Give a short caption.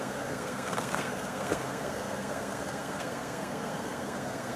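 John Deere 2038R compact tractor's three-cylinder diesel running steadily, driving a PTO-powered Baumalight 1P24 stump grinder dragged through the dirt to chew out the last roots of an ash stump below ground level.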